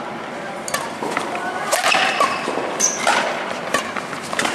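Badminton doubles rally: sharp cracks of rackets hitting a shuttlecock about once a second, the loudest about two seconds in, with short squeaks of court shoes between hits.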